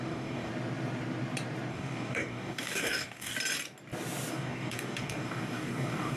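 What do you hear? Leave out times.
Dishes and glassware clinking and being handled over a steady low hum, with a drink being poured.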